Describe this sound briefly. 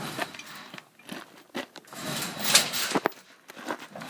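Irregular clanking and scraping of a camper's metal wheelchair-lift platform and steps as they are handled and folded out, in several separate bursts with pauses between.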